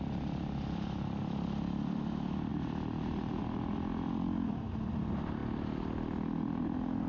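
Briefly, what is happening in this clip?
Four-stroke dirt bike engine (a 2018 Yamaha YZ250F) running under way, its pitch climbing as it revs and dropping back at each gear change, several times over. A quad's engine runs close alongside.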